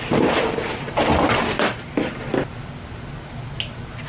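Packaging being handled and rustled as a parcel is opened, in a few short rustles with a sharp click about two seconds in, then dying down.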